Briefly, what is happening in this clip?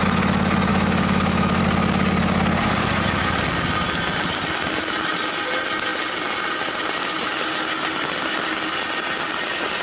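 Electric winch on a John Deere LA145 lawn tractor winding in its cable and hauling the tractor out of a mud hole, with the machinery running steadily.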